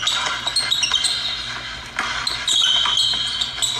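Basketball dribbled hard on a hardwood gym floor, with the players' sneakers squeaking sharply as they cut and jump.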